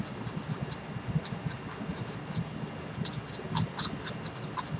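Small paintbrush working oil paint on a canvas: a run of faint, short scratchy taps and strokes, busier about three to four seconds in.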